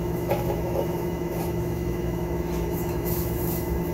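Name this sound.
room tone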